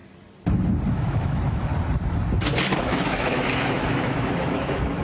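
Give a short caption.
Thunder rumbling loud and low.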